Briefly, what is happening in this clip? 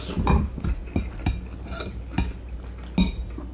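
Metal fork and knife clinking and scraping against ceramic dinner plates: a string of irregular light clinks while cutting and picking up meat.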